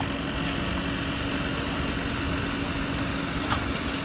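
An engine idling steadily, a constant hum with a low rumble beneath it, and one light knock near the end.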